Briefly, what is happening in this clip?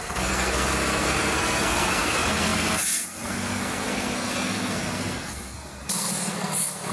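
Diesel engine of a medium-duty box truck running as it drives and pulls up, its sound changing abruptly a few times.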